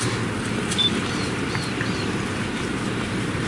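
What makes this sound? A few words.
animal calls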